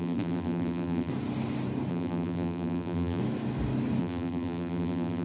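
A steady low mechanical hum, its pitch unchanging.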